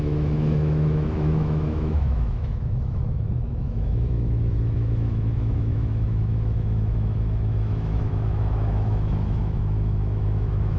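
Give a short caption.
Motorcycle engine running while riding.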